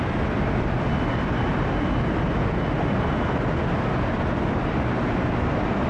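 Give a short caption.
Steady roar of airport noise: jet engines and road traffic, with no clear rise or fall.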